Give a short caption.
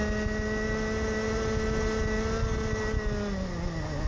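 Rotax Max Junior 125cc two-stroke kart engine at race pace, heard from on board the kart.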